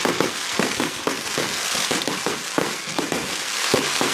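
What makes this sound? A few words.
fireworks cake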